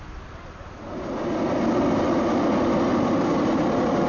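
Hot-air balloon's propane burner firing in a long, steady roar that swells in about a second in and holds, as the balloon lifts off.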